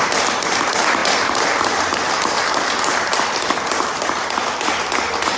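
Audience applauding steadily: many hands clapping at once, holding an even level.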